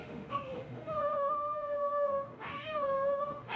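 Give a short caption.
Siberian Husky puppy howling and yipping.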